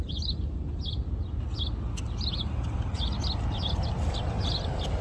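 A small bird chirping over and over, a short high chirp about every two-thirds of a second, over a steady low outdoor rumble.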